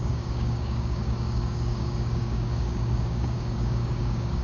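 Steady low mechanical hum with a faint high hiss underneath, unchanging throughout.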